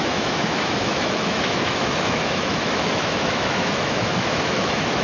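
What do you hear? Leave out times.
Steady loud rush of fast-flowing muddy floodwater, an even churning noise without a break.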